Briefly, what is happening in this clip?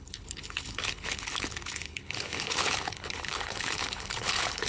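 Thin plastic gift wrapping crinkling and crackling as hands pull and work it open, its tape being picked off.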